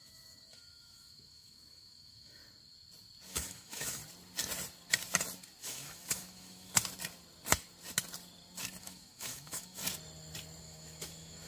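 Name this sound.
knocking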